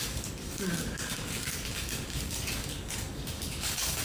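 Plastic wrapper of an individually wrapped white-chocolate biscuit being opened by hand: scattered crinkles and crackles, with a brief murmur about a second in.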